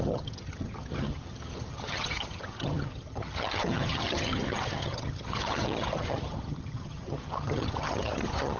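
Sounds of a small fishing boat on the water: wind on the microphone with irregular knocks and rustles of handling in the boat, the loudest a single thump about three and a half seconds in.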